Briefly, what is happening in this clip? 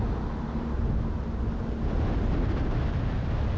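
Wind rumbling on a bicycle-mounted action camera's microphone during a ride.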